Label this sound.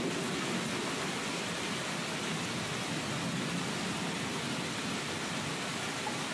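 rain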